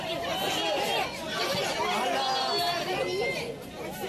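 Several voices calling out and chattering over one another during a football match, with one short low thud about halfway through.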